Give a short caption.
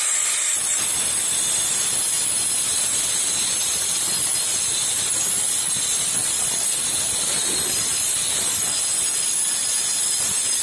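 Angle grinder with a GRAFF Black Professional diamond-coated steel disc cutting through thin sheet steel.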